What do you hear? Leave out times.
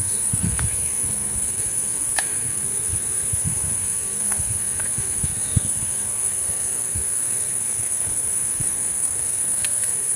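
Steady high-pitched chorus of insects such as crickets, an unbroken trill throughout, with a few faint short chirps.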